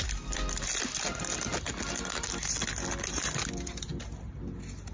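Foil Yu-Gi-Oh booster pack being torn open and crinkled by hand: a rapid crackle of sharp clicks, loudest in the first second, dying down after about four seconds.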